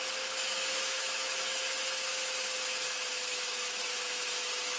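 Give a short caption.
Angle grinder starting up and running at a steady pitch, with a steel bolt spun in a cordless drill held against its disc to grind the bolt shorter.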